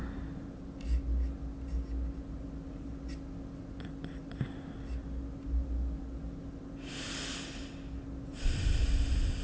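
A man breathing close to the microphone: two long breaths of about a second each near the end, after a few faint clicks at a computer earlier on, over a faint steady hum.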